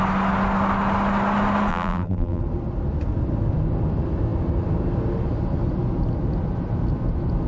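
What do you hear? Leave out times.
Audi Q8 TFSI e plug-in hybrid SUV driving, heard as tyre, wind and road rumble in a string of cut-together shots.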